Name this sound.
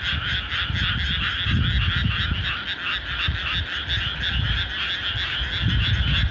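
frogs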